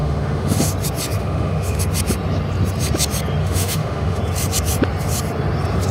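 The rubber end of an erasable pen rubbing back and forth over paper, erasing the ink, in a faint, irregular series of short scratchy strokes.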